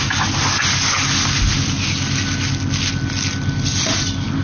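Clear plastic bags crinkling and rustling as bagged fidget toys are handled, with small clicks, dying down after about three and a half seconds; one sharp tap about four seconds in.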